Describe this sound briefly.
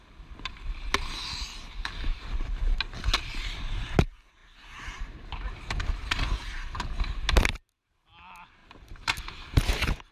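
Ice hockey skates carving and scraping across rink ice, with rushing wind noise on the player-worn camera's microphone that swells as the skater speeds up. A few sharp clacks of a hockey stick stand out.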